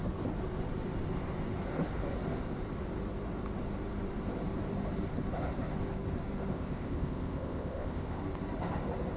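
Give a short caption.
Kintetsu 3200 series electric train running, with the whine of its traction motors rising steadily in pitch as it gathers speed.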